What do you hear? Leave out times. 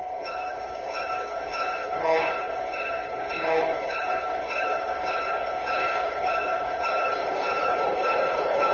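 O scale Great Northern F-3/F-7 diesel model passenger train running slowly.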